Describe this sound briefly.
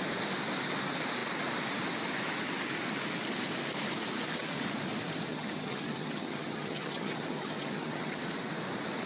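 Ocean surf breaking and washing up a sand and cobble beach: a steady rushing.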